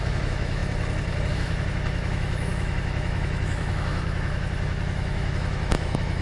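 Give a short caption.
A 2018 Yamaha R1's crossplane inline-four, fitted with an Austin Racing GP1R slip-on exhaust, is running as the bike slows to a stop.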